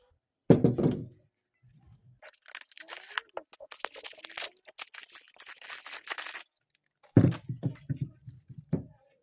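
Thin plastic bag crinkling and rustling as a new shock absorber is pulled out of its wrapping. Low thunks of the heavy shock absorbers being set down on the table come once about half a second in and several times near the end.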